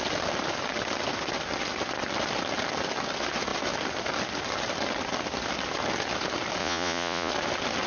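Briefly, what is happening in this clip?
Heavy monsoon rain pouring steadily, with a few sharper taps of single drops striking close by.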